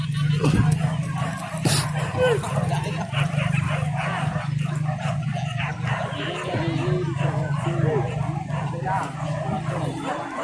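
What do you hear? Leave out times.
Hunting dogs barking and yelping during a wild-boar chase.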